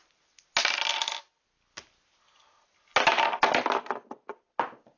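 Stones dropped onto a wooden tabletop, clattering. A short clatter just under a second in and a single tap at about 2 s, then a longer clatter from about 3 s that breaks into a series of fading bounces and rattles as a stone settles.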